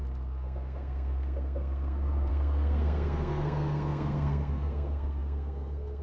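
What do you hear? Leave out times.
A motor running with a steady low rumble.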